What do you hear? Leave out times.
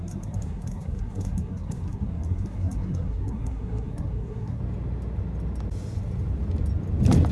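Road noise heard from inside a moving car: a steady low rumble of tyres and engine, with frequent light rattling and jingling clicks as it goes over the street surface.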